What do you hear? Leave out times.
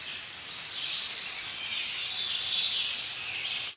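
Birds singing outdoors.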